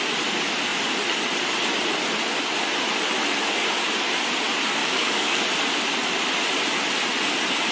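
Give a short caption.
Muddy flash-flood water rushing down a street: a steady, loud rush of fast-flowing water.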